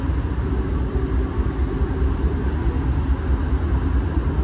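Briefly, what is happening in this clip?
Alstom NS-93 rubber-tyred metro train running between stations, heard from inside the car.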